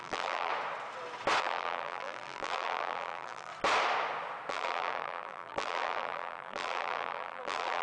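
Eight gunshots at an indoor shooting range, about one a second, each echoing off the range walls as it fades. The sound cuts off abruptly shortly before the end.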